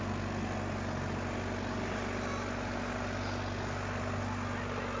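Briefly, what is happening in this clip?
Sonalika DI 35 tractor's diesel engine running steadily under load as it pulls a disc harrow through the soil.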